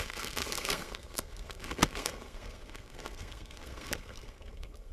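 Plastic bait bag of 5 mm garlic fishing pellets crinkling as it is handled and torn open, with several sharp crackles.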